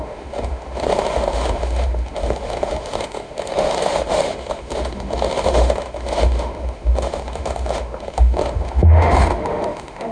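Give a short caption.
Close-miked crunching and crinkling, ASMR-style.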